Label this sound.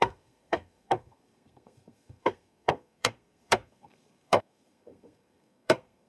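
wood chopping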